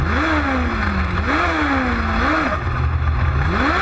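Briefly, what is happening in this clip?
The engine of a winged micro sprint car at race pace, heard from on board. Its pitch rises and falls through the turns.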